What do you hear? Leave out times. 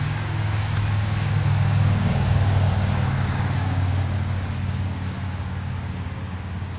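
A motor vehicle passing at a distance.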